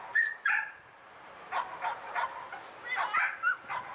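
Boxer dog barking, a quick string of short, high barks and yips, loudest twice in the first second and again at about three and a half seconds.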